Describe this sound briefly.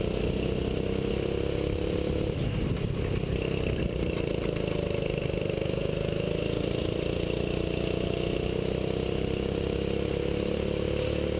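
Single-cylinder 6.5 hp four-stroke rental kart engine at full throttle, close to the microphone. Its pitch climbs slowly along each straight and drops sharply each time the throttle is lifted for a corner, a few times over.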